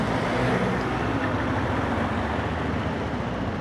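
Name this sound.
traffic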